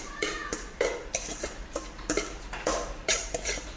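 Metal spoon stirring a seasoning mix in a stainless steel mixing bowl: irregular clinks and scrapes of metal on metal, two or three a second, some leaving the bowl briefly ringing.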